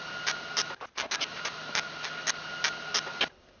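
MIG welding arc laying tack welds on a steel frame: a steady frying hiss with irregular crackles. It breaks off briefly about a second in, then runs again until shortly before the end.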